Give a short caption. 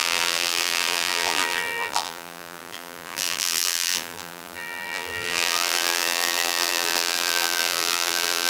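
Small Lego Technic electric motors whining steadily as they drive a Lego Technic train lift's mechanism, the pitch wavering slightly under load.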